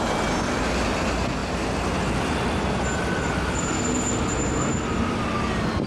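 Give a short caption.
Single-deck city buses driving past close by, engines and tyres running in steady traffic noise.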